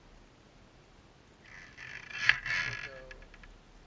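A steel wire cable scraping through the locking body of a plastic cable seal as the seal is bypassed, about a second and a half of rasping with one sharp click in the middle, then a few light ticks.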